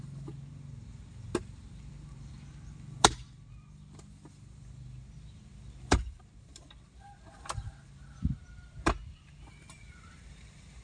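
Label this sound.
hoe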